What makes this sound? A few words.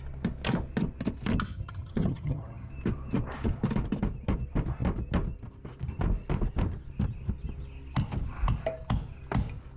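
metal knocking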